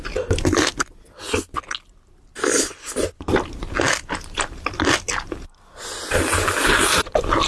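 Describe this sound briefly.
Close-miked eating: spicy ramen noodles slurped up, and kimchi crunched and chewed, in irregular wet bites with short pauses.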